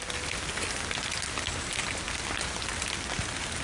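Light rain: scattered drops ticking irregularly over a faint steady hiss.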